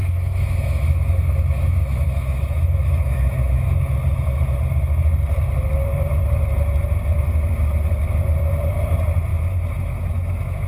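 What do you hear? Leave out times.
Onboard sound of a sport motorcycle at speed on a racetrack.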